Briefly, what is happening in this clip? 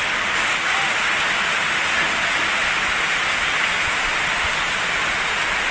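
Heavy rain pouring steadily, splashing onto a puddled concrete courtyard.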